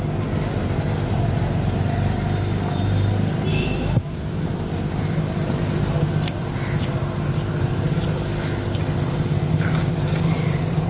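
A steady, loud low mechanical hum under outdoor background noise, with a single sharp knock about three and a half seconds in.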